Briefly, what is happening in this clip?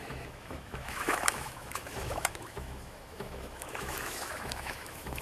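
Choppy water slapping against a bass boat's hull.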